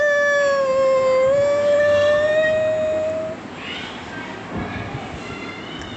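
A woman singing one long held note with a slight waver, sinking a little in pitch and rising again before it ends about three and a half seconds in.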